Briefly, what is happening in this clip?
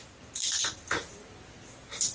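Needle-nose pliers clicking and snapping against a small T10 wedge-base bulb, in short clusters of sharp clicks.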